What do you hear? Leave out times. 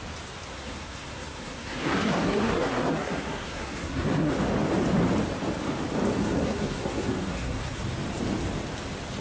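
Steady rain falling through a thunderstorm.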